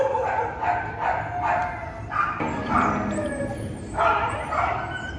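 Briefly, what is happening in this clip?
Several dogs barking and yipping over one another in short bursts, with some high whines among them.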